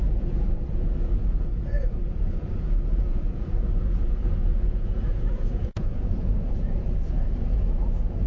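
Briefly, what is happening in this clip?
Wind rushing over the microphone at an open side window of a moving Ram 2500 pickup, over the rumble of its Cummins diesel and tyres on the road.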